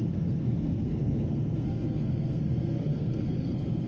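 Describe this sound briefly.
Steady drone of a jet airliner in flight, heard inside the cabin at a window seat beside the wing-mounted turbofan engine. It stays low, even and unchanging throughout.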